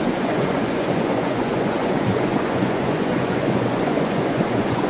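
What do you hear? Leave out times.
Running water of a stream spilling over small waterfalls: a steady, even rush with no breaks.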